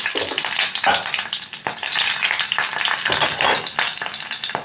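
Whole green chillies frying in hot mustard oil in a kadhai: a steady sizzle full of sharp crackling pops, easing slightly toward the end.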